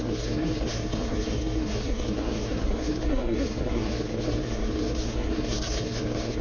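Stack of cardboard baseball trading cards handled and flipped through, cards sliding against one another in soft, irregular rustles, over a steady low hum.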